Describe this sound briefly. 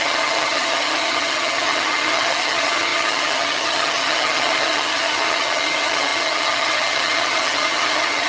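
Hair dryer running steadily at a constant motor speed, blowing air along the tube, with its intake partly choked by hand to set the airflow. A steady hum sits under the blowing, and a faint high whistle comes and goes.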